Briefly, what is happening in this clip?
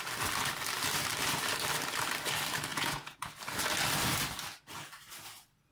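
Wrapping paper crinkling and rustling by hand as a porcelain cat figurine is unwrapped.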